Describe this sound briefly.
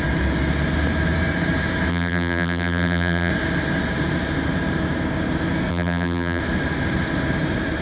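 Steady high-pitched whine over a low rumble from aircraft and ground equipment on an airport apron around a parked Boeing 747 freighter.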